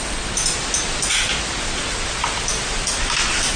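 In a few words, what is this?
mouse and keyboard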